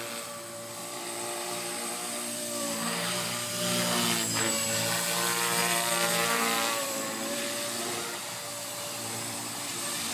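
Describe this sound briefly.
Blade 450X electric RC helicopter flying 3D manoeuvres: a steady whine from its motor and rotor blades. The pitch and loudness rise and fall as the helicopter swoops and changes direction, with brief dips in pitch now and then.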